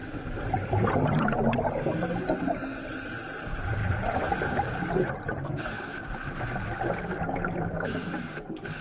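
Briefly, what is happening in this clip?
Machinery running, heard underwater: a steady whine over a low churning rumble.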